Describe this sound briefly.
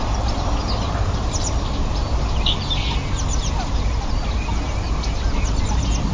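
Geese calling: many short, high yelps scattered through the whole stretch, faint, over a steady low hum.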